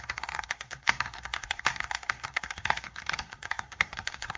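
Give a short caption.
Fast, continuous typing on an E-Dra EK368W V2 mechanical keyboard fitted with E-Dra custom red (linear) switches and PBT Cherry-profile keycaps, a dense patter of key strokes with a few short pauses.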